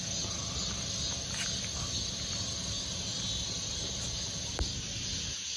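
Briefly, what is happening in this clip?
Steady chorus of grass insects such as crickets, shrilling high.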